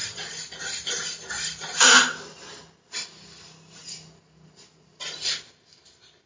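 Marker pen scratching across a whiteboard in quick short strokes, with one sharp knock against the board about two seconds in, then a few faint brief rustles.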